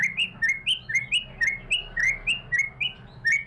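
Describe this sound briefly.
White-rumped shama singing loudly in fast bursts: rapid trains of sharp, chattering notes mixed with clear whistled phrases, broken by short pauses.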